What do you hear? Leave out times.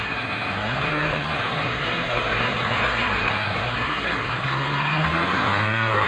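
Road traffic passing close by: car engines and tyre noise.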